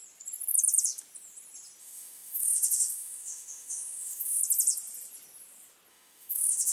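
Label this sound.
bird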